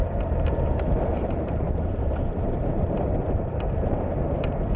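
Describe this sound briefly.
Side-by-side UTV engine running under way on a dirt trail, its low note shifting up and down several times as the speed changes, with a steady rumble and crackle of tyres on dirt and gravel.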